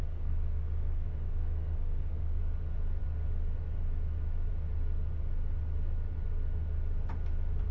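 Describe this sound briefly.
City bus heard from on board: a steady low engine hum throughout.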